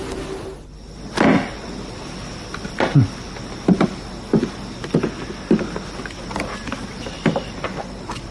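A sharp click, then a string of light, irregular knocks and taps, one or two a second and some in quick pairs, over a faint steady high whine in a quiet room.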